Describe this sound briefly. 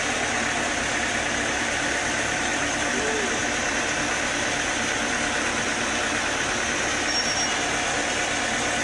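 Band sawmill sawing lengthwise through a young teak log: the blade running steadily through the wood over the machine's motor.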